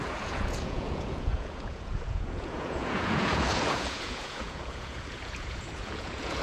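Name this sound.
waves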